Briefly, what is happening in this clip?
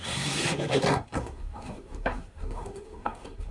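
Wooden door being hung on its hinges and handled: two loud scraping rushes.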